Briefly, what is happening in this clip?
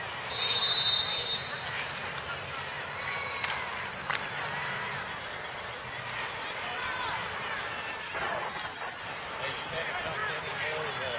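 Crowd chatter from spectators at a football game, many voices overlapping.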